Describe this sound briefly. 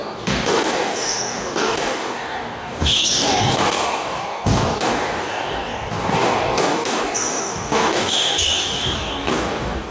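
Squash rally: the ball being hit by rackets and striking the walls and wooden floor again and again, each hit echoing around the court, with short high squeaks of shoes on the floor between hits.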